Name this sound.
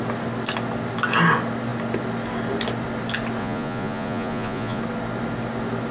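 spoon and can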